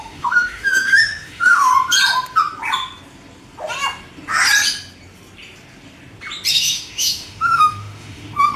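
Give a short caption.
Caged pied butcherbird (jagal Papua blorok) singing.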